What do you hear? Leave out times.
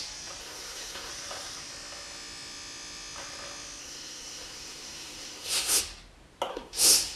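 Small RC servos in a Multiplex Lentus glider's wing whirring in short bursts as the flaps and ailerons are driven from the transmitter stick, about ten bursts, mostly in quick pairs as the surfaces move out and back.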